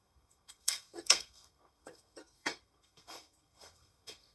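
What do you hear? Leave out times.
Irregular light clicks and knocks, about ten in all.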